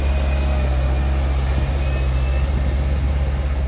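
Diesel engine of a JCB compact wheel loader running steadily as it drives off past.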